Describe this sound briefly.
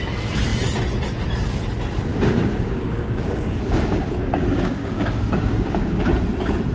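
A CSX mixed freight train's cars, covered hoppers and tank cars, rolling past steadily, a continuous rumble with wheels clicking over the rail joints.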